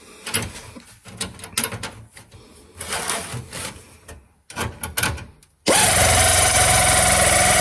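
A few brief handling rustles, then about six seconds in a handheld power sheet-metal shear starts up and runs with a loud, steady, fast-pulsing buzz, its blade set at the edge of a steel sheet.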